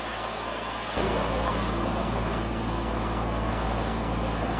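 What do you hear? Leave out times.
Boat engine running steadily, with water and wind noise around the hull.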